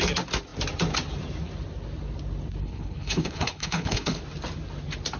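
Boat engine running with a steady low rumble, with scattered sharp knocks and clatter on top.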